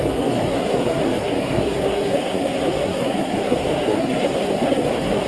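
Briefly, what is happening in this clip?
Steady rush of a clear mountain stream running over rocks and riffles, an even noise that does not change.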